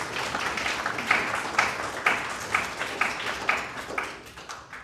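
Small audience applauding, with one nearby clapper standing out at about two claps a second; the applause dies away near the end.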